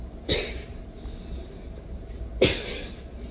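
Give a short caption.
A boy's sharp breaths of effort while he lifts a dumbbell overhead.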